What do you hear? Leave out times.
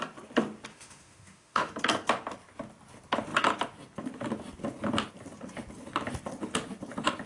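Flat-blade screwdriver prying apart an LCD TV's plastic casing along its seam: many irregular clicks, snaps and scrapes of plastic on plastic and metal.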